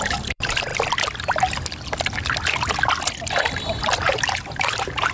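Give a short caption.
Hands washing winged beans in a plastic basin of water.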